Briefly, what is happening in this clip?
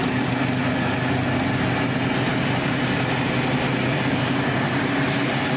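Tractor-driven groundnut thresher running steadily: the Mahindra tractor's diesel engine and the thresher's machinery make one even, unchanging drone.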